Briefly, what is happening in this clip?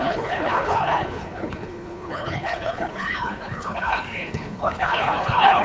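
Several voices shouting and calling out across a football pitch during play, overlapping one another with short pauses between.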